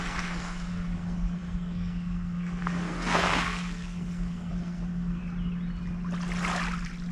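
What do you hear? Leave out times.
Small waves washing up onto a pebble beach at the edge of calm water.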